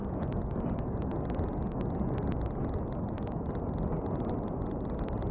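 Multiple rocket launcher firing a salvo: rockets leaving one after another in a continuous rushing roar, peppered with rapid sharp cracks.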